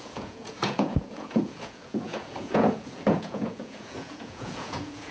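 A string of short knocks, bumps and rustles from people moving about on wooden beds and handling things, with the sharpest knocks about a half and two and a half seconds in.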